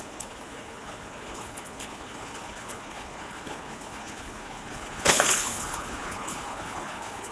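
Steady rain falling, with scattered faint drop ticks. A brief loud sharp noise cuts through it about five seconds in.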